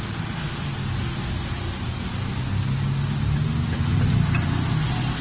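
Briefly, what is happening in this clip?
Road traffic passing.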